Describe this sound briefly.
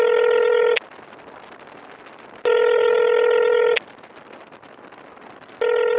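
Telephone ringback tone.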